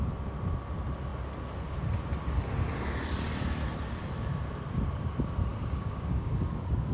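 A vehicle travelling along a town road: a steady low rumble of engine and road noise with a faint steady whine, and a swell of noise about three and a half seconds in.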